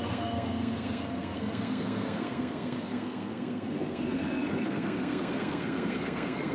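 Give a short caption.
Freight train passing close.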